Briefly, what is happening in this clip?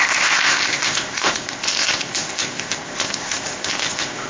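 Clear plastic packaging bags around a pair of in-ear earphones being handled, crinkling and crackling in irregular bursts.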